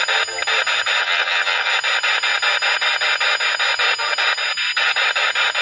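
Handheld spirit box (ITC Research Device) sweeping through radio frequencies: steady radio static chopped into rapid, even steps many times a second as it jumps from station to station.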